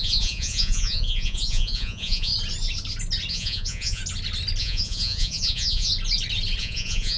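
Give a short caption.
European greenfinches chirping and twittering without a break, a dense run of quick trills and chirps.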